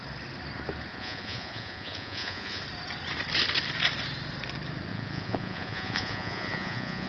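Steady background hum of insects, with a quick cluster of sharp crackles about halfway through and a few single clicks after.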